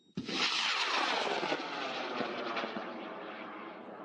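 High-power model rocket motor firing at liftoff: a loud rushing noise that starts abruptly about half a second in and slowly fades as the rocket climbs away, with a sweeping, flanging quality.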